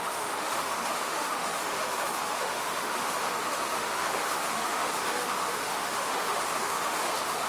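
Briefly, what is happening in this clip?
Steady rain falling, an even hiss.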